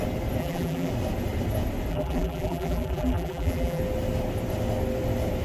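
Combine harvester running under load, heard from inside the cab: a steady low mechanical rumble with a steady whine over it. The green John Deere corn head is feeding flattened, down corn.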